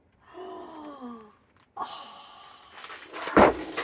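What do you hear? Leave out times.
Gift wrapping paper crinkling and tearing as a present is unwrapped.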